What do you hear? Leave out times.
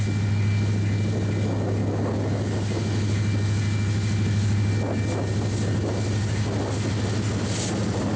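Union Pacific diesel freight locomotives approaching and passing close by, their engines making a steady low drone.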